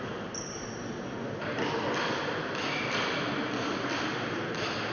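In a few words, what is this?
table tennis ball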